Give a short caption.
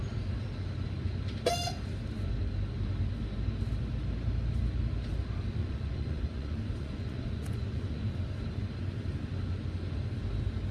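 Volvo B9TL double-decker bus's diesel engine and drivetrain running steadily, a low rumble heard from inside the upper deck as the bus drives along.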